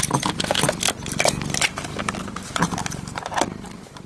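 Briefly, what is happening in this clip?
Close-miked handling of a small vintage camera accessory: irregular clicks, taps and light rustles as it is turned and fiddled with, over a faint low hum.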